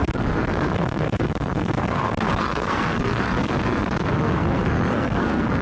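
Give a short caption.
Loud, steady wind rush over the microphone while riding a small motorcycle along a road, with the bike's engine and tyre noise underneath.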